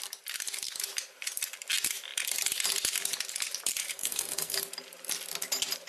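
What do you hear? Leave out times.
Twin-shaft shredder running on its electric gear motor, its steel cutters cracking and crunching a plastic toy truck into fragments. Bursts of sharp cracking and rattling pieces come over a steady motor hum.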